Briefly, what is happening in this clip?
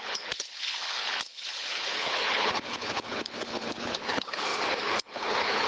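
Hunting rifles firing at feral hogs in a coordinated volley on a countdown.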